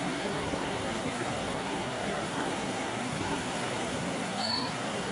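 Steady rush of falling water, an even unbroken noise. A brief high whistle sounds just under four and a half seconds in.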